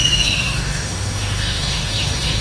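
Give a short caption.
Birdsong.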